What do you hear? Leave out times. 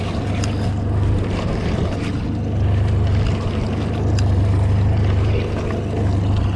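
Boat engine running steadily with a low hum, under a constant wash of water and wind noise, with a few faint ticks here and there.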